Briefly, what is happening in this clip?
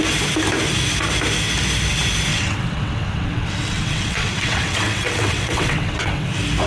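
Leather-hard terracotta being trimmed on a spinning potter's wheel: a trimming tool scraping the clay and peeling it off in ribbons.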